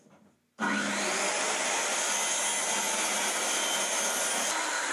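Handheld electric circular saw starting up sharply about a second in and then running steadily as it cuts a sheet of oak plywood.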